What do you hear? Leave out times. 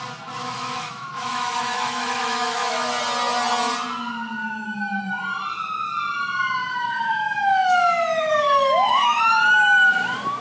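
Fire apparatus sirens heard from inside a stopped car as the trucks approach and pass. A Federal Q mechanical siren winds up and coasts down in long falling tones, overlapping with other wailing sirens.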